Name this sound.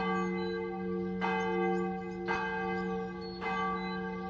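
church bell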